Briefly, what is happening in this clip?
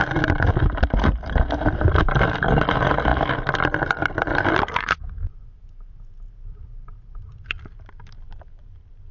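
Muffled water and handling noise heard through a GoPro's underwater housing, submerged in a meltwater-filled cryoconite hole: a low rumble with a few knocks.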